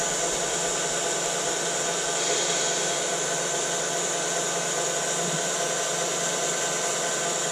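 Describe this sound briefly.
Steady mechanical whirring hum with a hiss on top.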